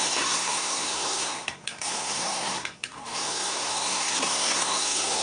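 Homemade O gauge turntable's motor-driven worm-gear drive running steadily as the turntable turns, a grinding mechanical whir. It cuts out briefly twice, about one and a half and two and a half seconds in.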